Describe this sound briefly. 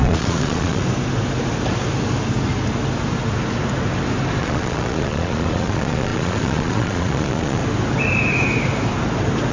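Minibus engine running and road traffic heard from inside the bus: a steady low engine hum that changes pitch a few times.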